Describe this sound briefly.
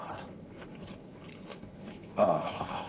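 Close, small-room chewing of a shrimp taco, with scattered wet mouth clicks. There are two short mumbled vocal sounds.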